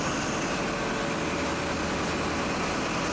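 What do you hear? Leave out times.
Class 43 HST diesel power car's engine running loudly as the train sets off and pulls slowly away.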